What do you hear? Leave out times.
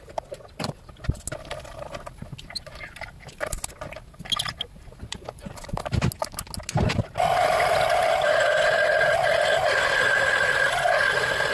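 Mini-lathe running in three stretches, its motor and spindle giving a steady whine while it turns a thin metal rod in the chuck.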